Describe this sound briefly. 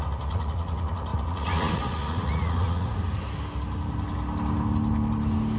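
Mirage volcano attraction erupting, with a loud, steady deep rumble from its fire jets and effects.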